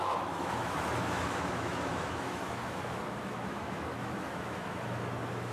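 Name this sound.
mixing kettle agitator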